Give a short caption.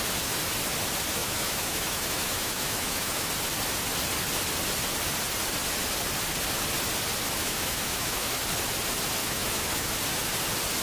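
Steady static hiss like white noise, bright and unchanging in level, with no tones or breaks.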